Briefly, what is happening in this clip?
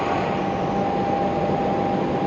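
Gas burners of a 45-tonne aluminium holding furnace firing.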